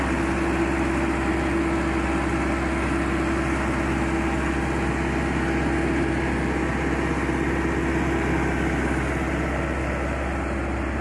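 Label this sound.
tractor engine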